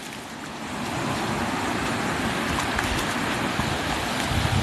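Surf breaking and washing up the sand, a steady hiss of water that swells over the first second, with low wind rumble on the microphone toward the end.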